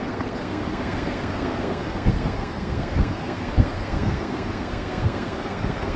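Steady low rumbling background noise, with a few soft low thumps in the second half.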